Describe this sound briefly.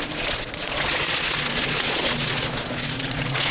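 A plastic bag crinkling and rustling as it is unwrapped and pulled off a copper gooseneck kettle.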